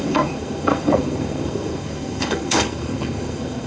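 Light clicks and taps from hands working a portable suitcase record player over a quiet room: three in the first second or so, then a quick run of three nearly three seconds in, the last the loudest.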